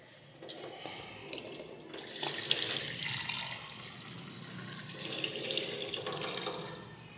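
Water running from a drinking-water cooler's tap into a plastic cup. It starts under half a second in, is loudest in the middle, and eases off near the end.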